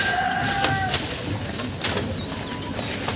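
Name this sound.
rooster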